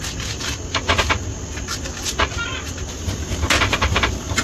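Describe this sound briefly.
Wet spinach leaves dropped by hand into a steel pot of heating water, with soft rustles and ticks, over a low steady rumble.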